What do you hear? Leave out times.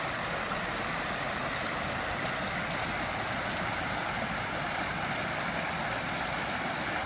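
Muddy floodwater rushing steadily over a washed-out earth bank.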